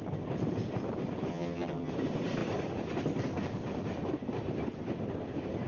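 Three-phase MEMU electric train running at speed: a loud, steady rumble of steel wheels on rail with irregular clickety-clack clatter over rail joints and pointwork.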